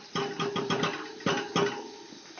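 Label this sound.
cicada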